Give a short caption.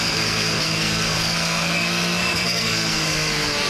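Porsche 911 GT3 Cup race car's flat-six engine heard from inside the cockpit at racing speed, its pitch climbing under acceleration and dropping sharply at each gear change.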